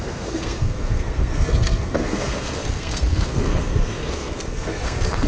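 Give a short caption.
Kayak paddle dipping and pulling through flat water, with splashes and drips from the blade and water lapping at the hull, over a low rumble of wind on the microphone.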